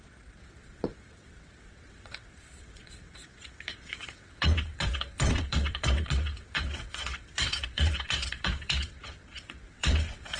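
Rubber brayer being rolled back and forth over a gelli plate to spread yellow acrylic paint: a run of quick, irregular strokes starting about four and a half seconds in, after a few faint clicks.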